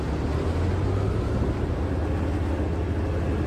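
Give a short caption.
Heavy engine of an amphibious bridging vehicle running steadily as it motors through river water, a constant low drone.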